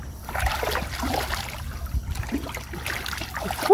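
Shallow muddy water sloshing and trickling as hands and legs move through a flooded rice paddy, over a low rumble. Right at the end comes one short loud cry.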